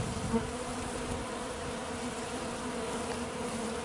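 Many honeybees buzzing close up around a pollen feeder, a steady hum of wingbeats.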